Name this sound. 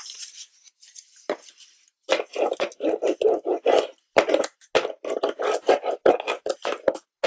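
roller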